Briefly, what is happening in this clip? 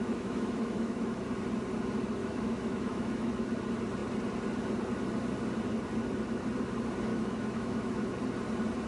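Diamond DA40 light aircraft's piston engine and propeller droning steadily, heard from inside the cockpit, at the even power of a final approach.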